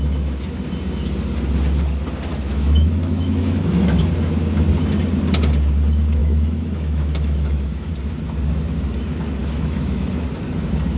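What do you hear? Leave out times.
Off-road tow truck driving slowly over a rough dirt trail, heard from inside the cab.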